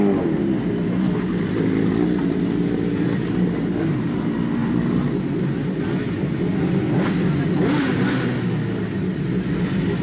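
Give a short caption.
Several 1000cc superbike engines idling together, with repeated blips of the throttle rising and falling in pitch.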